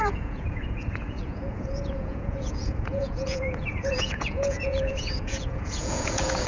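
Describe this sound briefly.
Domestic cat meowing.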